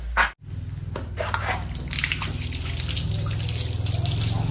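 Water running from a tap and splashing as hands are washed under it, with a steady low rumble beneath the splashing. It starts abruptly under half a second in.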